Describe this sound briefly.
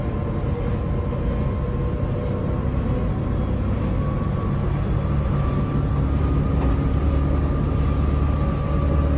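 Volvo B7TL double-decker bus's six-cylinder diesel engine and driveline running under way, heard from inside the lower deck: a steady low rumble with a whine that rises slowly in pitch.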